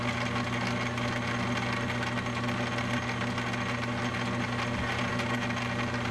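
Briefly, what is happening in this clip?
Metal lathe running steadily with a constant motor hum, turning a steel part down by a few thousandths of an inch.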